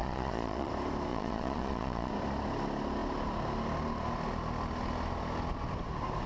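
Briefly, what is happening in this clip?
6.5 PS rental kart's small petrol engine, heard from the driver's seat, revving up and falling back again and again as the kart accelerates out of corners and lifts into them.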